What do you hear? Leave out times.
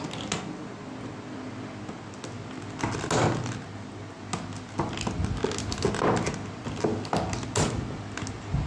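Hard clear plastic blister packaging being squeezed and worked open by hand: irregular sharp clicks and crackles of the plastic, with a few dull bumps.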